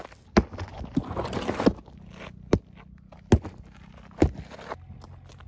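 A big cardboard box set down and scraped across stony dirt, then sharp footsteps on the stony ground, roughly one a second.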